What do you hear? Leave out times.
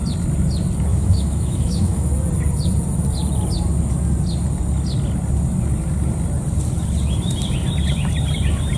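Outdoor ambience with a steady low rumble and a constant thin high hiss.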